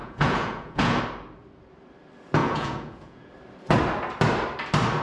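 Hammer blows knocking loose the wooden bed boards of a 1949 Chevy truck: seven sharp strikes, each with a short ringing tail. Three come about half a second apart, one stands alone near the middle, and three more follow near the end.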